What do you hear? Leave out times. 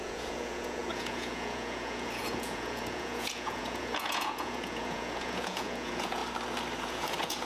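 Vertical slow juicer's electric motor running steadily while it presses greens, with sharp clicks of a knife chopping carrots on a cutting board.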